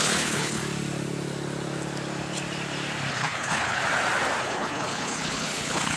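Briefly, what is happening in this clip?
Road vehicles passing close by: one engine's hum dropping in pitch as it goes past.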